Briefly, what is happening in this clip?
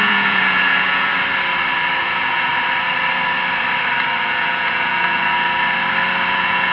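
Snowmobile engine running at cruising speed along a trail.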